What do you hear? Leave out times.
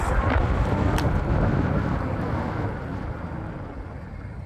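The large geared hub motor of a Wired Cruiser e-bike running loud while riding, a rough, steady noise caused by loose magnets inside the motor.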